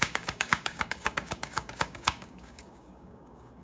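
A tarot deck being shuffled by hand: a rapid run of crisp card-on-card slaps that stops a little over two seconds in, leaving only a few faint ticks.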